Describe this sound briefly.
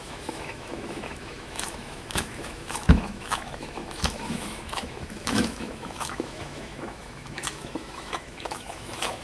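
Close mouth sounds of a person eating chicken adobo and rice by hand: steady chewing and biting with many small wet clicks and crunches.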